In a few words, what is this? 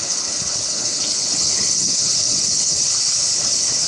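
cicada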